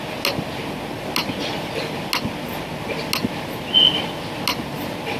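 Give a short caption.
Computer mouse clicking.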